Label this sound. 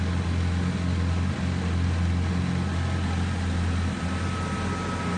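motorcycle engine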